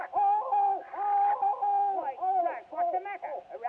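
A man's voice on an early acoustic phonograph recording yelling out in comic pain while being shaved: one long held high cry, then a string of short yelps that bend up and down in pitch from about halfway through.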